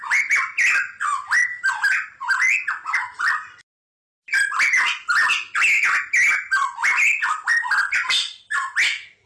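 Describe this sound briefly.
Cucak emas Papua songbird singing.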